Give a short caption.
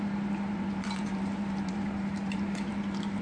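Kitchen knife cutting through salmon head on a wooden cutting board: scattered light clicks and taps of the blade against the board and bone, over a steady low hum.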